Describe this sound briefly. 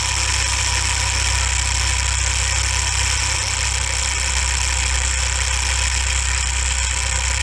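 Small go-kart engine idling steadily, with no revving.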